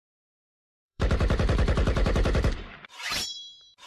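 A rapid burst of machine-gun fire, about a dozen shots a second, lasting about a second and a half. Near the end comes a short whoosh with a high, steady ringing tone.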